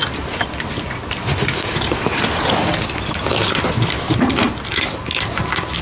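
Cat crunching dry kibble from its bowl: a run of sharp crunches, sparse at first, then more frequent and louder in the second half.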